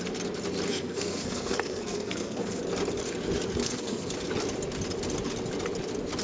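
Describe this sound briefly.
Pony-drawn cart rolling over grass: a steady rumble and rattle from its wheels and metal frame, with many small clicks and knocks.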